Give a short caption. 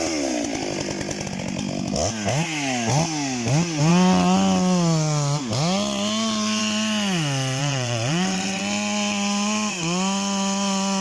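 Stihl MS 661 C two-stroke chainsaw with a 63 cm bar cutting through a walnut trunk at full throttle.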